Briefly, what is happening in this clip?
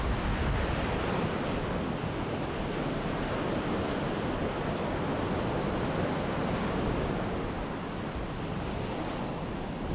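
Mediterranean surf washing onto the beach.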